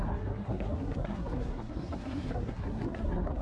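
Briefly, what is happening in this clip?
Wind rushing over a helmet-mounted camera microphone on a fast mountain-bike descent, with the tyres and bike rattling over a dirt trail.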